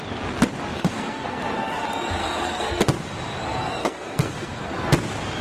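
Aerial fireworks shells bursting: about ten sharp bangs at uneven intervals over a continuous crackling hiss, with long steady whistling tones between them.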